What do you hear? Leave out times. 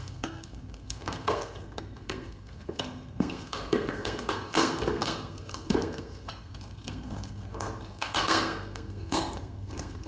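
Die-cut foam-board puzzle pieces being pushed out of their card sheet by hand.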